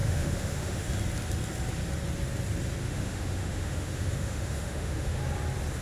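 Passenger train rumbling along the rails, the steady low rumble slowly fading as the train pulls away.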